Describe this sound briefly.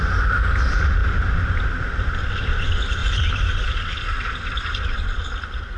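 Go-kart heard from onboard at speed: a steady high motor whine over a low rumble.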